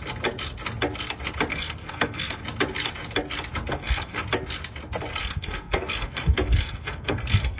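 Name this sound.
ratchet wrench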